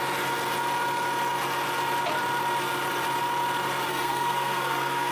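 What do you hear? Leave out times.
Heavy machinery running steadily: a constant high whine made of two tones over a low hum, with no change in speed or load.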